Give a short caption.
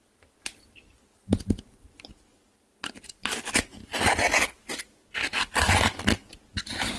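A pointed plastic tool scraping and crushing pressed eyeshadow in its plastic palette pan: rapid scratchy strokes in quick runs, broken by short pauses.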